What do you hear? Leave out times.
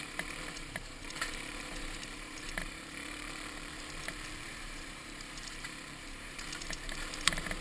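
Dirt bike engine running while riding a rough dirt track, over a haze of wind and road noise.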